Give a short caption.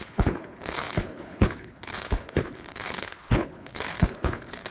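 A 42-shot consumer fireworks cake (Evolution Fireworks 'Ice Queen') firing.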